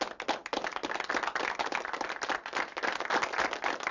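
Applause: many hands clapping in a dense, continuous patter.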